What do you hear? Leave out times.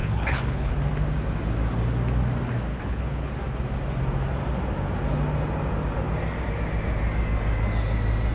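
Steady low rumble of heavy construction machinery and road vehicles running, its pitch shifting now and then, with a faint wavering high whine above it.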